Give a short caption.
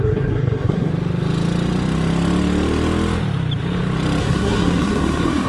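Motorcycle engine running while riding in traffic.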